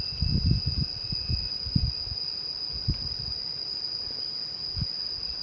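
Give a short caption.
Steady high-pitched drone of insects, with a fainter whine sliding slowly lower, over irregular low thuds.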